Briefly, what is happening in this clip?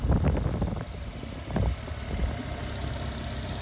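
Motorcycle engine running at low road speed.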